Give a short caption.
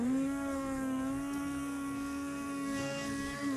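Snowmobile engine held at steady high revs under way, with a rushing noise underneath.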